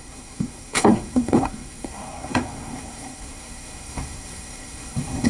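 Sharp clicks and clacks of an Agfa Billy Clack 120 folding camera's back latch being released and the back cover swung open. The loudest clicks come about a second in, with a few softer ones near the end.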